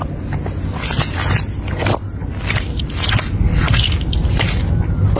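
Plastic bottles cracking and popping as a car tyre rolls over and flattens them, a run of sharp snaps and crunches several times a second, with liquid squirting out.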